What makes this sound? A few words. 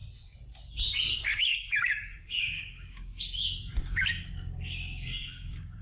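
bulbul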